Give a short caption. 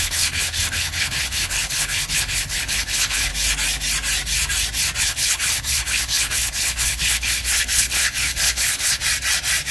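Hand sanding of a debarked wooden staff: sandpaper on a block rasping back and forth along the wood in fast, even strokes, first grade of the hand sanding.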